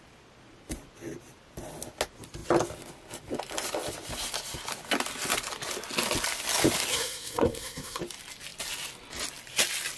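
Clear plastic shrink-wrap being torn and peeled off a pack of paper notebooks, crinkling continuously for several seconds after a few sharp clicks. A single loud knock comes about seven and a half seconds in.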